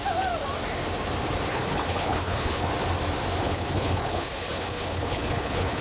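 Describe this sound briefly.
Flash-flood effect: a large volume of water rushing and splashing down a stone channel in a steady, loud wash.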